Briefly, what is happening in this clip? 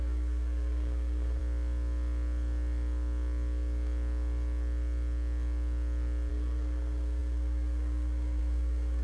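Steady low electrical hum with a stack of even overtones, unchanging throughout: mains hum on an otherwise silent soundtrack.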